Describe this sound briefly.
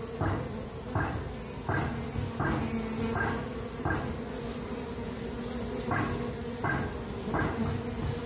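Honeybee swarm humming steadily as it settles at the entrance of a hive box.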